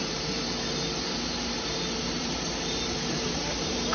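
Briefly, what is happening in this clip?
Surgical suction hose running at the incision during laser surgery: a steady hiss of air being drawn in, over a machine hum.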